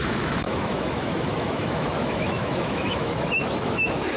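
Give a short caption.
Rain falling on a tent's fabric, a steady hiss.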